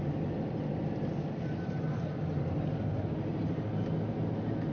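Car engine and tyre noise heard from inside the cabin while driving, a low steady rumble.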